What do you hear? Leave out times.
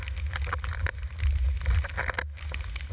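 Wind buffeting the microphone with a heavy, gusting rumble, over the hiss and slap of a windsurf board speeding through choppy water and throwing spray.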